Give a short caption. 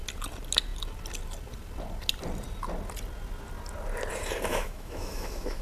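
Close-miked chewing of butter naan and butter chicken: wet mouth clicks and smacks through the whole stretch, with some crunching bites.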